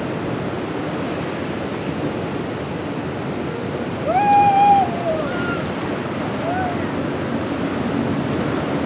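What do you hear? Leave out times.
Surf breaking and washing up a beach, a steady rush of waves.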